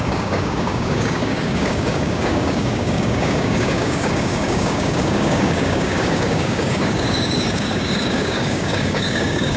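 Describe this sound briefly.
CSX freight train rolling past, its steel wheels clacking over rail joints in a steady rumble.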